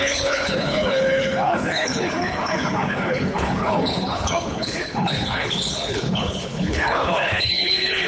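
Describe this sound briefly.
Handball bouncing on a sports-hall floor, with sneakers squeaking on the court and players calling out, in an echoing hall.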